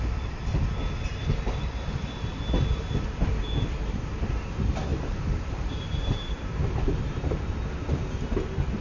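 Passenger train coaches rolling slowly over the tracks: a steady low rumble of the wheels, irregular clanks over rail joints, and brief high-pitched squeals of wheels on the rails, several times, near the start, in the middle and near the end.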